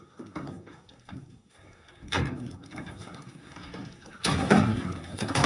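Water sloshing and splashing in a galvanized stock-tank cold plunge as a person moves in it and rises to climb out, loudest from about four seconds in.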